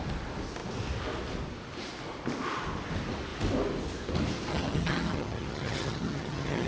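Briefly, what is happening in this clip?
Grappling on padded mats: irregular thuds and shuffling of bodies, knees and feet on the mats, with a few sharper knocks.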